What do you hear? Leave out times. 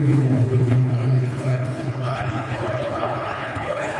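Basketball being dribbled on a gym floor during play, with players' voices calling out across the hall.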